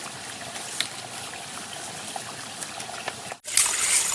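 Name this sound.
water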